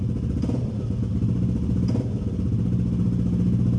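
Yamaha Aerox scooter's single-cylinder engine idling steadily through an aftermarket Yoshimura slip-on muffler, a low, even exhaust note.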